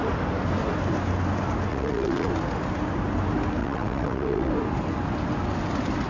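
Domestic pigeons cooing: a few low coos that rise and fall, spaced a second or two apart, over a steady low background hum.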